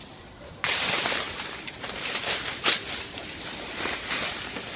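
Footsteps crunching and rustling through deep dry leaf litter, with irregular crackles. They start suddenly and loudly about a second in, after a faint, quieter stretch.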